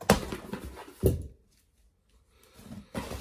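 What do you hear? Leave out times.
A parcel being unpacked by hand: cardboard and packaging knocked and handled in a string of sharp knocks and clatters, a short pause.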